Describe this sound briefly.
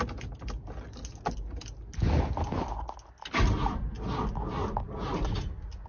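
Mk3 Ford Transit failing to start on a flat battery: a run of clicks.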